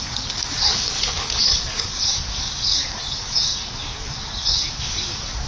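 A Rhodesian Ridgeback and a Newfoundland play-wrestling, with short breathy sounds like panting recurring every half second to a second. A steady low rumble lies under it all.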